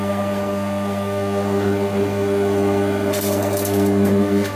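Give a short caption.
Electric motor and hydraulic pump of a Coal Iron Works 12-ton forging press running with a steady hum and whine.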